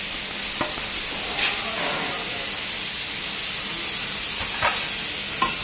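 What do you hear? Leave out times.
Garlic peeling machine running with a steady hiss. A few light knocks and rattles come as garlic cloves and a plate are handled in its steel tray.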